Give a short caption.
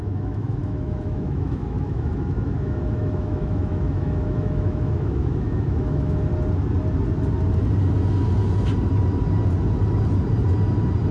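Airbus A220-300 cabin during the takeoff roll.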